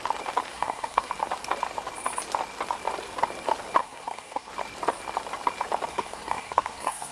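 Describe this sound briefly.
Steady clip-clop of hooves on hard ground, a continuous run of small knocks.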